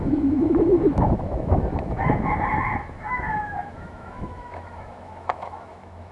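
A rooster crowing about two seconds in, one drawn-out call that falls away at its end. It comes after loud rumbling and a low wavering sound in the first second, and a few sharp clicks follow later.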